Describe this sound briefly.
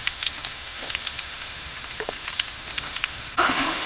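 Fish deep-frying in hot oil in a large iron wok: a steady sizzle full of small crackles and pops.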